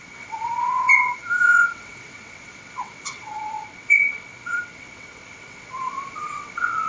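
Young butcherbird singing: a string of short, clear fluted whistles at varying pitches, some rising, in small groups with pauses between them. There is a single sharp click about three seconds in.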